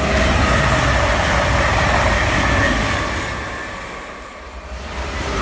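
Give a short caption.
Class 37 diesel locomotives sounding the horn.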